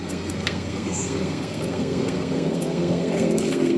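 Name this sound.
tubers in water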